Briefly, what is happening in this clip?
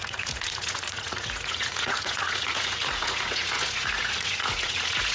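Queenfish pieces frying in hot oil in a frying pan: a loud, steady sizzle full of crackling spits.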